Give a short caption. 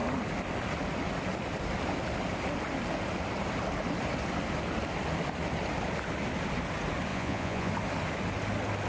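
Shallow river running fast over rocks in rapids: a steady, loud rush of water.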